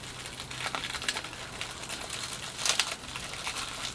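Foil-like plastic lining of an insulated cool bag crinkling irregularly as hands press and tuck it down, with a sharper crackle just before three seconds in.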